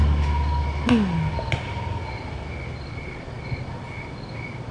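An orchestral sting dies away, then two sharp clicks about half a second apart, the first followed by a quick falling tone. Under it, crickets chirp evenly, about two chirps a second.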